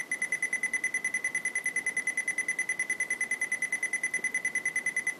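GMC-4 microcomputer's built-in speaker beeping rapidly, about ten short high-pitched beeps a second. Each beep is a keystroke that the automatic loader simulates on the keypad while it uploads a program. The beeping starts just after the start and stops shortly before the end.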